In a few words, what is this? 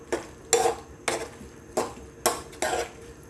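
spoon stirring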